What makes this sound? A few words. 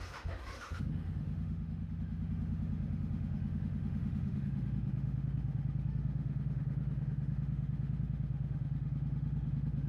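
motorcycle engine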